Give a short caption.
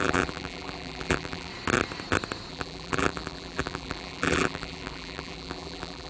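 Rustling and scraping close to the microphone.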